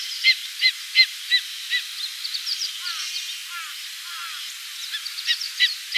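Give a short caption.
Greater spotted eagle calling.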